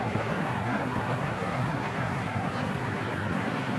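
Steady low background noise with faint, indistinct voices.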